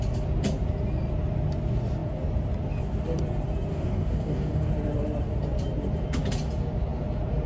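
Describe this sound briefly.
A steady low mechanical hum with a faint constant tone above it, broken by a few light clicks.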